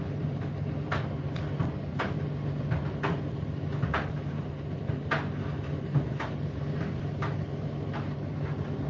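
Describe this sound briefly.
Indesit IDC8T3 condenser tumble dryer running: a steady low motor and drum hum, with irregular sharp clicks and light knocks from the load tumbling in the drum.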